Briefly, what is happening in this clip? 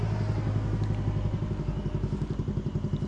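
Small step-through motorcycle engine running steadily while riding slowly, with a fast, even pulse.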